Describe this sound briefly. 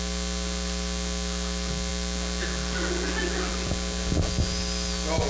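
Steady electrical mains hum.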